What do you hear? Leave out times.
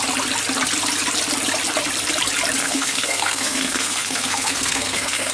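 Water trickling and splashing steadily into a koi pond, with a faint low hum underneath.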